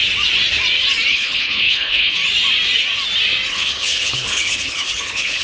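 A colony of Australian fruit bats (flying foxes) squealing and chattering all at once as they take off: a steady, shrill din of many overlapping calls, their warning calls.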